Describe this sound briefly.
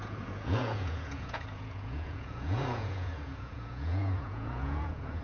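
Honda CBR600F3 sport bike's inline-four engine from the rider's seat.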